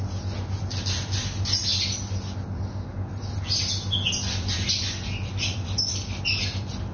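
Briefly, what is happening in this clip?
Short rasping scrubbing strokes of a piece of fruit skin rubbed over an adenium's bark, with birds chirping and squawking and a steady low hum underneath.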